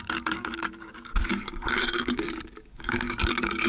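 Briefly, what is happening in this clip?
Handling noise from an underwater camera being lowered on its cable through a hole in lake ice: a dense run of knocks, scrapes and clicks as it bumps the ice and water.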